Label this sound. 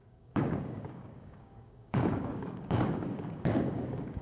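revolver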